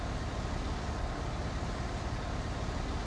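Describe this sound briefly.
Bus engine idling steadily, a constant low running sound with no change.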